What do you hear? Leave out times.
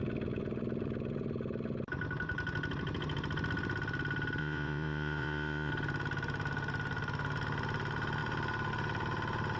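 Kubota ZT140 single-cylinder diesel engines of two-wheel walking tractors running steadily under load while hauling a trailer of rice sacks through deep mud.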